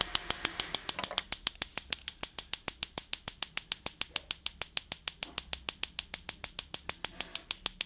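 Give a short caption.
Mini battery-powered 3-volt Tesla coil sparking: a rapid, even ticking of small spark snaps.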